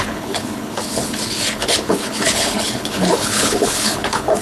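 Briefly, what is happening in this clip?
Paper being scored on a scoring board with a bone folder and handled.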